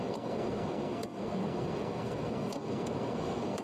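Steady mechanical noise with four sharp metallic clicks spread through it, as the pressure arm on the wire feeder's drive rollers is clamped down onto the welding wire.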